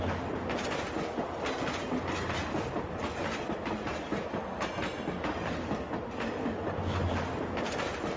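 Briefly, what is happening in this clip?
Model electric train running on its track.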